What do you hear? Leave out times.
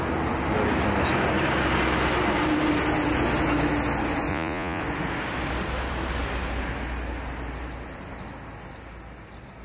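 A motor vehicle passing on a nearby road.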